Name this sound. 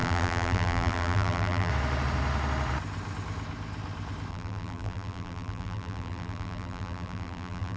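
tractor engine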